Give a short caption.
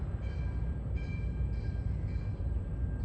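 Steady low outdoor rumble with a thin, constant high-pitched whine of several tones above it.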